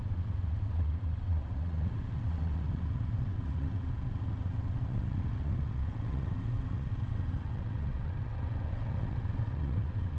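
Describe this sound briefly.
Honda 400X's parallel-twin engine running steadily under way, mixed with wind and road noise on a bike-mounted action camera.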